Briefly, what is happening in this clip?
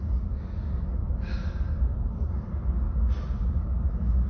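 A man's heavy breathing.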